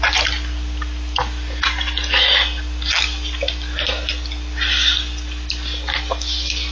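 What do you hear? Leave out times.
A person slurping and chewing ramen noodles eaten with chopsticks.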